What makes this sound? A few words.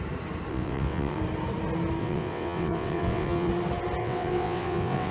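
train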